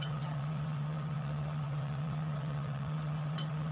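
Steady low motor hum, with two sharp ticks, one just after the start and one near the end.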